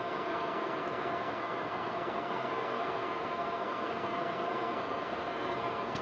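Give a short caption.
Monarch Model 61 toolroom lathe running at its top spindle speed of 800 RPM, the chuck spinning on the headstock. A loud, steady whine of several held tones over an even hiss, unchanging throughout.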